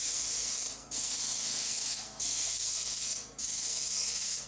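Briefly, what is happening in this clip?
Airless paint spray gun spraying a wall in repeated strokes.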